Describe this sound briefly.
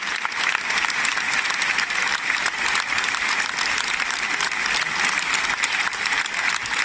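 Large bullring crowd applauding, a dense, steady clapping that holds at an even level throughout.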